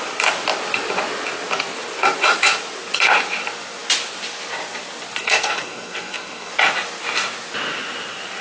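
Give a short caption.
A thin steel pick scraping and picking waste fibres out of the corners of dovetail sockets in Taiwan cypress: quiet, irregular ticks and short scratches of metal on wood.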